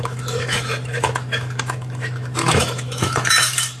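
A kitchen utensil scraping and clinking while margarine is scooped from a plastic tub into a measuring cup: scattered clicks and scrapes, busiest about two-thirds of the way through.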